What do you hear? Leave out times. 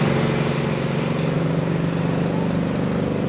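A motor engine running steadily at close range, a low, even hum that does not change in pitch, starting abruptly.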